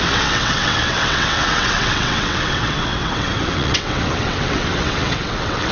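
Steady rushing wind and road noise from riding a bike along a street, with a sharp knock about four seconds in and a couple of clicks near the end.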